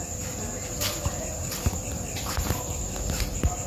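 Crickets chirping in a steady high trill, with a few short sharp clicks spread through.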